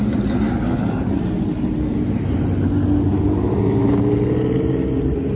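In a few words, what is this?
race car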